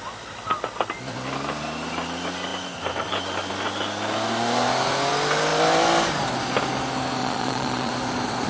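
Triumph Tiger 800's three-cylinder engine accelerating out of a hairpin. Its note rises, breaks about three seconds in as it shifts up, and climbs again until about six seconds in, then drops back to a steadier running note.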